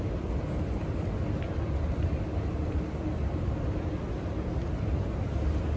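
Steady outdoor background noise, mostly a low rumble, with no clear single event.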